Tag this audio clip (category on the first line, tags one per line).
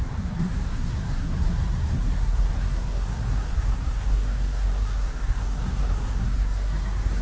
Soundscapes > Nature
alice-holt-forest
phenological-recording